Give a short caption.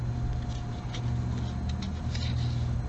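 Crochet hook working yarn: soft, irregular scratching and clicking of hook and yarn. A steady low hum runs underneath.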